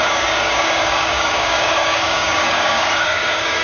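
Embossing heat gun running steadily with a hair-dryer-like blowing and a faint low hum underneath, heating the cardstock to melt the embossing powder.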